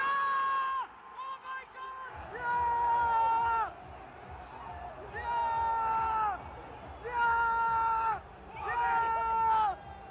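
A man close by yelling five long, held shouts of joy at a goal, over a stadium crowd cheering.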